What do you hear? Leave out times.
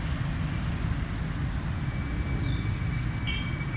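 Outdoor park ambience: a steady low rumble.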